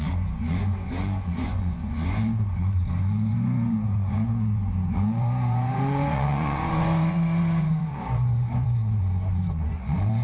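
Off-road 4x4's engine revving in short bursts as it works through deep mud, with one longer climb in revs past the middle that drops off suddenly, followed by more short blips.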